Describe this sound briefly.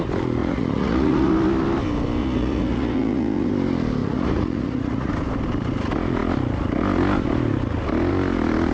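Yamaha YZ450FX dirt bike's 450cc four-stroke single-cylinder engine being ridden hard, revving up and down again and again as the rider accelerates, shifts and backs off.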